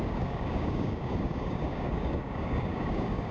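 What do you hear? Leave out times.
Wind buffeting the microphone of a camera on a moving bicycle: a steady, loud rushing noise.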